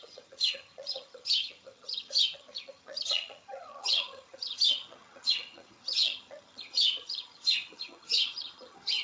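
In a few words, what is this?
bird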